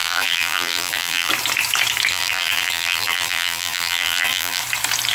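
Stuffed zucchini frying in hot oil in a pan: a steady sizzle full of quick small pops and crackles from the spitting oil.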